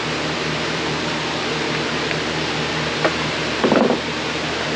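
Steady fan-like hum and hiss of a small workshop room, with a couple of faint ticks and a short clatter about four seconds in.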